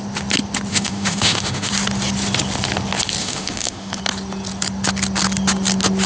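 Small multitool scissors of a Leatherman Knifeless Rebar snipping through paper folded eight layers thick: a run of short, crisp snips that come faster and closer together in the second half.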